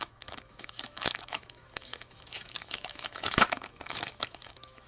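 A foil Topps Series 1 baseball card pack wrapper being torn open and crinkled by hand, in a run of rustling, tearing bursts, the loudest about three and a half seconds in.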